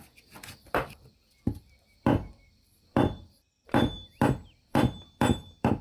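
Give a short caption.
Machete chopping wood.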